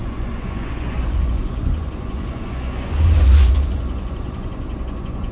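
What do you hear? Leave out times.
Steady low rumble of a car heard from inside the cabin while driving.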